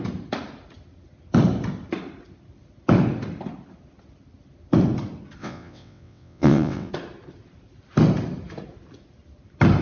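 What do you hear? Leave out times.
A baseball thrown against a wall and fielded into a leather glove, over and over.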